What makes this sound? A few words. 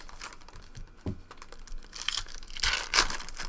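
foil wrapper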